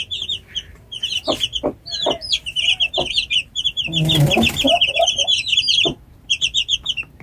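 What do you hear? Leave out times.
Young Índio combatente game-fowl chicks peeping almost constantly in a rapid, high-pitched chorus.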